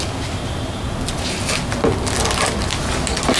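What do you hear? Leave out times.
Unpacking: cardboard box flaps being folded open and plastic bags crinkling as packed parts are lifted out. Irregular rustles and light knocks.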